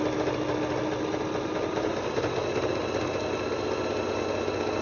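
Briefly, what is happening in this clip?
Singer electric sewing machine running continuously as it stitches through cotton fabric.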